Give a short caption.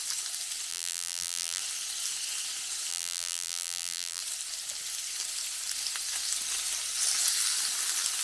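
Food frying in a hot pan, a dense, steady sizzle.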